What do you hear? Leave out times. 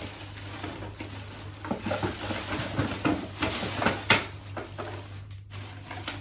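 Handling noises.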